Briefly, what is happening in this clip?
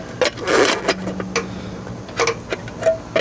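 Lug nuts being tightened with a torque wrench and socket: a run of irregular, sharp metallic clicks from the wrench's ratchet.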